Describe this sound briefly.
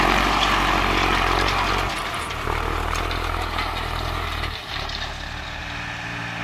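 Fendt tractor diesel engines running under load while pulling cultivators through a field. It is a steady engine drone whose note and loudness change abruptly several times as one clip gives way to the next.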